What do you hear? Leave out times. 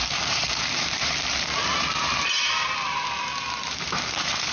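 Fried rice sizzling in a cast-iron skillet as a wooden spoon stirs and scrapes it.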